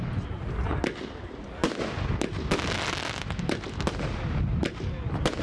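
VDN Armadillo fireworks firing a run of aerial shots. Sharp bangs of small shells bursting come about once a second, some in quick pairs, over a continuous noisy hiss.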